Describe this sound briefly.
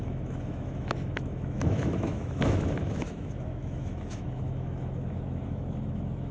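Double-decker bus heard from inside the upper deck as it drives, its engine giving a steady low drone.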